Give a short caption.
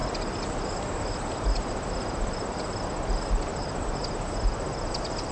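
Crickets chirping in a steady pulsing rhythm, high in pitch, over a steady low hum of distant road traffic, with scattered short low thumps.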